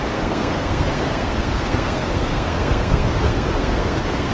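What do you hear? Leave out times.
Steady rush of churned water from a Pershing 72 motor yacht's wake as it cruises past, with a low rumble underneath.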